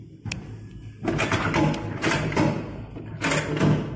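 Wooden tilting desktop of a kids' study desk being raised by hand. There is one sharp click just under half a second in, then four bursts of rattling clatter.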